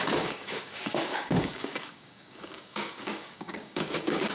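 Box cutter scraping and slicing through packing tape on a cardboard mailing box: irregular sharp clicks and scrapes, with a short quiet pause about halfway through and a quick cluster of clicks near the end.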